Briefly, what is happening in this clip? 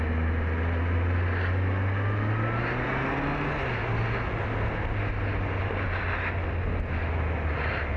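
Motorcycle engine running on the road under wind rush on the rider's microphone.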